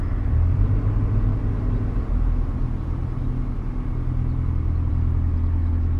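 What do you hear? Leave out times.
Narrowboat's diesel engine running steadily at cruising speed, a low hum.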